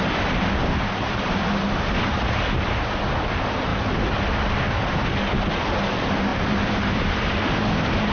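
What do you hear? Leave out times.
Water rushing along the hulls of a Dragonfly 25 trimaran sailing fast, with wind buffeting the microphone and a steady low hum underneath.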